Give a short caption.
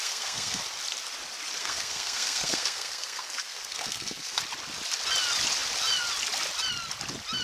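A cliff seabird colony calling.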